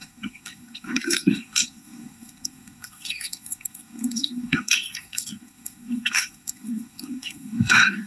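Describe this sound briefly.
Close-up chewing and mouth sounds of someone eating slowly, with a fork and knife clicking and scraping on a glazed ceramic plate.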